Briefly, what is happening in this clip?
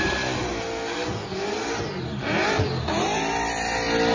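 Burnout car's engine revving hard at high rpm, its pitch sweeping up and down again and again as the rear tyres spin and squeal.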